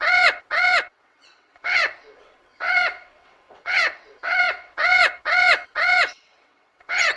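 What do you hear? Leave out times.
A male Indian peafowl gives four loud, rising-and-falling calls.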